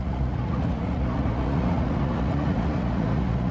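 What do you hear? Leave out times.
Car engine heard from inside the cabin under hard driving.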